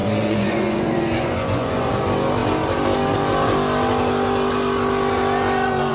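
Big lifted trucks' engines held at high revs under heavy load while pulling against each other in a tug-o-war, several steady engine notes at once. Near the end the revs fall away.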